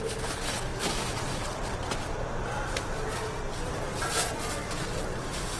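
Aluminium foil crinkling as food is folded into it by gloved hands, then a plastic bag rustling near the end, with many short crackles throughout.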